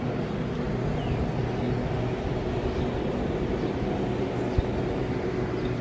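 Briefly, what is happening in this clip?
Steady low machine hum with a few even tones, over a rumbling handling noise.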